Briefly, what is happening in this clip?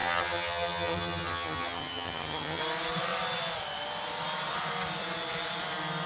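White quadcopter drone's electric motors and propellers whining in flight, the pitch rising and falling together as the throttle changes while it manoeuvres and comes down low to land.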